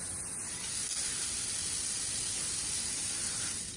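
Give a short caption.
Garden-hose water spraying hard out of the open end of a copper pipe assembly.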